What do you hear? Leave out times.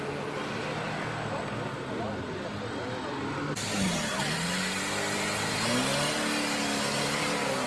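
Off-road 4x4 engines revving hard in a mud pit, the revs rising and falling again and again as the vehicles claw through mud and climb the banks, over a broad rushing noise.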